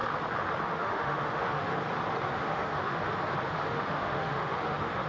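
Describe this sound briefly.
Lottery drawing machine mixing its balls: a steady, dense clatter of many balls tumbling against each other and the clear sphere.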